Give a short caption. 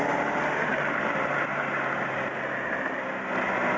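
Vehicle engine under way.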